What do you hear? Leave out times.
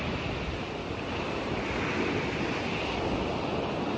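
Wind-driven waves on a large freshwater lake, choppy water washing and lapping, with wind blowing across the microphone.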